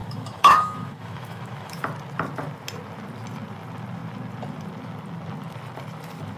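An aluminium cover clanks once with a short ring about half a second in as it comes off a cooking pot, followed by a few lighter knocks, over a steady sizzle from the pot steaming on a charcoal stove.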